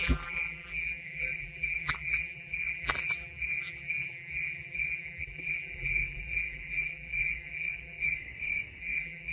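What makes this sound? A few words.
cricket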